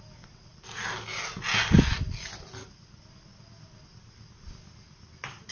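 A steel spoon stirring a thick, boiling paste in a metal pan: a spell of sloshing and scraping in the first half with a low knock about two seconds in, then quieter, with a couple of faint clicks near the end.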